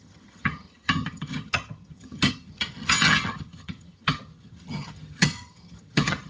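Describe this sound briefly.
Steel tire irons clanking and scraping against a steel tractor wheel rim and a manual tire-changer stand as a new R-1 tractor tire's bead is levered on by hand.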